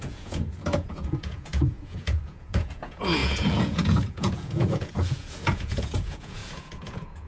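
Hand-tool work on a seacock under a boat's cabin sole: metal pliers clicking, knocking and scraping on the fitting as it is tightened onto its thru-hull, with a short muffled voice about three and a half seconds in.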